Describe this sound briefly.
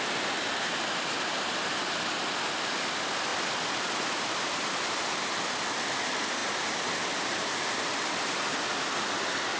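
Mountain waterfall rushing: a loud, steady wash of falling-water noise.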